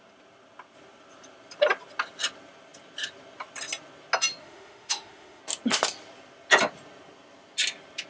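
Hand tools clicking and clinking on metal: an irregular run of short, sharp ticks and knocks, starting about one and a half seconds in and stopping near the end, as a wrench and socket work the bolts holding a Sprinter van's turbocharger.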